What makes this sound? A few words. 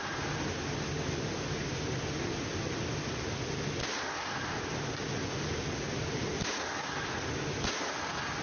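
pistol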